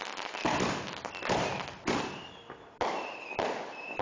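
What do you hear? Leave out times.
Aerial fireworks going off in a rapid series of sharp bangs and crackles as shells burst overhead.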